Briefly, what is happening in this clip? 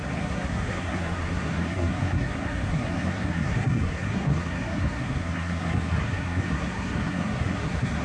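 Class 465/1 Networker electric multiple unit heard from inside the carriage, cruising at about 69 mph: a steady high-pitched traction motor and gearbox whine over the low rumble of the wheels on the track, with a few short knocks.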